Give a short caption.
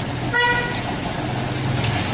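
Metal ladle and spatula clanking and scraping against a steel wok as noodles are stir-fried, over the steady roar and sizzle of a gas wok burner.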